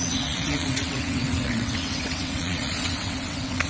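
A steady low hum over a faint even background hiss, with no distinct events.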